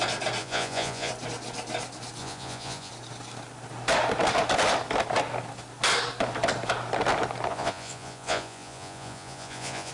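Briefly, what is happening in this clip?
Crayon rubbed back and forth on paper in quick coloring strokes, filling in an area.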